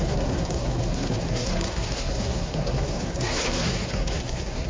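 Rain and gusting wind of a tornadic thunderstorm: a steady rush with a heavy low rumble, swelling briefly about three and a half seconds in.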